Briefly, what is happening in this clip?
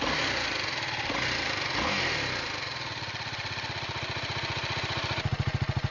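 BMW G310R's 313 cc single-cylinder engine starting and idling through its stock exhaust.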